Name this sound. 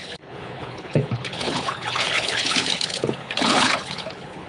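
pouring water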